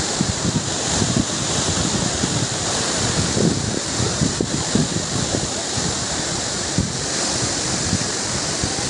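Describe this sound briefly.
Waterfall rushing: a loud, steady noise of falling water.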